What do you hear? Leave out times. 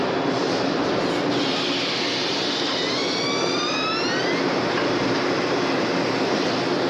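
Six-cavity extrusion blow moulding machine running with a steady mechanical din.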